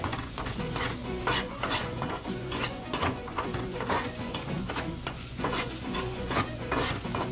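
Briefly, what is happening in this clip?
Canned corned beef with egg frying and sizzling in a pan, stirred with a utensil that scrapes and clinks against the pan in rapid repeated strokes.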